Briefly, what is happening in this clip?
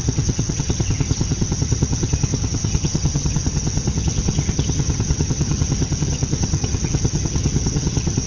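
Steady high-pitched insect chorus over a fast, even low pulsing.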